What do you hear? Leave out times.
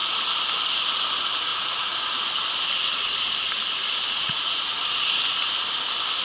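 Steady rush of a shallow, rocky creek running over stones, mixed with rain falling.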